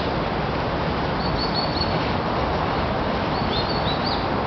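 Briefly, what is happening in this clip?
A stream running steadily.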